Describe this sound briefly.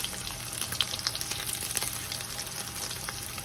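Breaded pork cutlets shallow-frying in hot oil in a nonstick frying pan: a steady crackling sizzle with scattered sharp pops.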